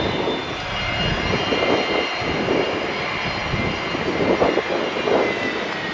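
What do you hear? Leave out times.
Fokker 70 jet's two Rolls-Royce Tay turbofans whining at taxi power.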